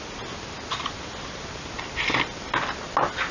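Three short, sharp metallic clicks from jewelry pliers and a fine metal chain being handled on a craft mat, the last the loudest, after a few faint ticks.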